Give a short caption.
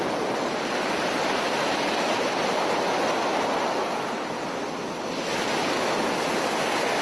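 Ocean surf: waves breaking and washing up the beach.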